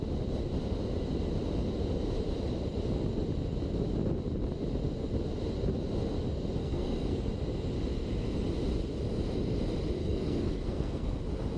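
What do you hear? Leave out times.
Car driving at road speed: a steady, dense low rumble of tyre and wind noise.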